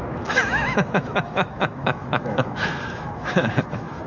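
A man laughing: a wavering high-pitched squeal, then a run of quick, even "ha-ha" pulses, and a short second burst of laughter near the end.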